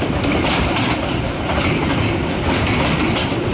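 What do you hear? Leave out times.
Wagons of a KiwiRail freight train rolling past at close range: a steady rumble of steel wheels, with repeated clacks as the wheels cross the rail joints.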